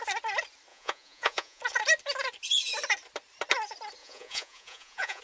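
Steel scriber scratching lines onto rusty square steel tube: a run of short squeaks and scrapes.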